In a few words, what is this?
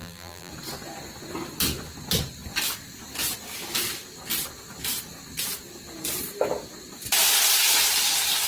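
garlic crushing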